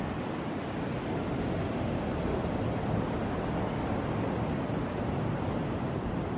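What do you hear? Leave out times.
Pacific surf breaking on the beach, heard as a steady rushing roar of waves, with some wind on the microphone.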